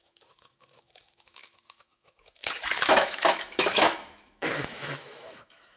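Close-up crunching of a chunk of frozen, blue-coloured ice being bitten and chewed: faint clicks at first, then loud crunches from a bit under two and a half seconds in, with a second loud crunching stretch about a second later.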